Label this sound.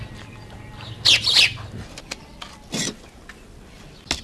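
trowel and bricks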